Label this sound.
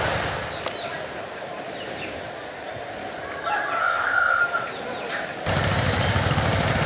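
rooster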